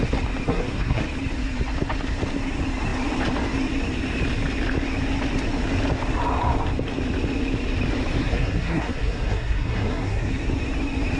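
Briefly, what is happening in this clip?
Mountain bike descending a dirt singletrack: a continuous rumble of tyres on the trail, with frequent rattles and knocks from the bike over bumps and a steady buzz underneath.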